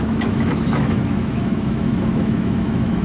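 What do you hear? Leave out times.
Zoomlion hydraulic excavator's diesel engine running steadily under load as it digs and loads dirt, with scattered short knocks and clanks from the bucket and dirt.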